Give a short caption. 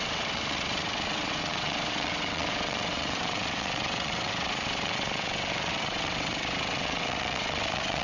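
Heavy-haulage vehicle's diesel engine running steadily at low speed, a continuous, even engine noise with no sudden changes.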